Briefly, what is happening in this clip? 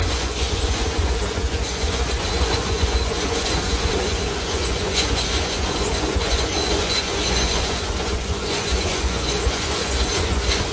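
Steam locomotive running at steady speed, heard from inside its cab: a continuous low rumble of the running gear and wheels on the rails, with a thin steady squeal from the wheels over it.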